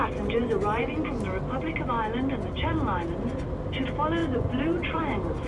airport transit, london stansted
recorded july 18, 2008.
Essex, UK